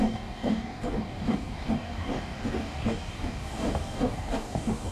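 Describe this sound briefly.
Ffestiniog Railway Double Fairlie narrow-gauge steam locomotive pulling away.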